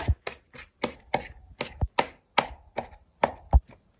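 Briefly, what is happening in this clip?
Metal fork stabbing repeatedly into raw boneless chicken breast, its tines clicking sharply against the ceramic plate beneath. A few faint taps come first.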